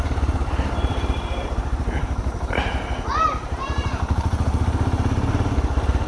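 Motorcycle engine running steadily at low revs, with faint voices of people nearby in the middle.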